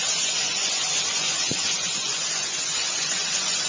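Finely chopped onion frying in hot mustard oil in a kadhai, sizzling as a loud, steady hiss.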